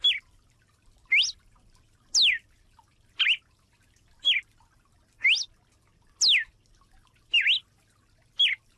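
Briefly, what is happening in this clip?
Paroaria cardinal (galo-de-campina) singing.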